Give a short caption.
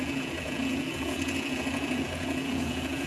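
Wood lathe motor running with a steady whine while a spinning pot is sanded by hand.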